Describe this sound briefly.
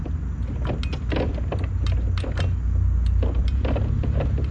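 24-inch Echo trials bike hopping and balancing on stacked wooden pallets.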